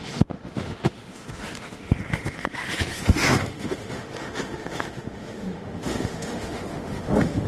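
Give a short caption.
Handling noise from a covered, carried camera: irregular rubbing, scraping and knocks on the microphone, with footsteps.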